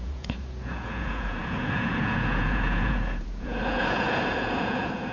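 A person breathing slowly and deeply, close to the microphone. There are two long breaths, each lasting about two seconds, with a short pause between them, and a small click just before the first.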